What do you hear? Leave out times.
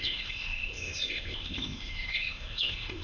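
Several small birds chirping and singing together in a continuous chorus of short high chirps and whistles, with one recurring note, over a steady low background hum.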